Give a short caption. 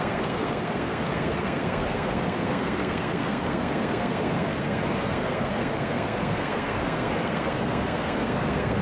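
A river in spate after heavy rain: muddy floodwater rushing past in a steady, dense wash of water noise.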